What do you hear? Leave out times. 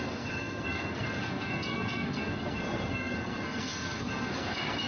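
Double-stack intermodal well cars rolling slowly past: a steady rumble of steel wheels on rail, with thin high-pitched metallic squeals that come and go.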